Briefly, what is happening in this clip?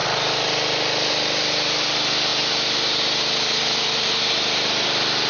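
Pressure washer running steadily, its motor and pump humming under a strong hiss of water spray as it rinses foam off a car's paint.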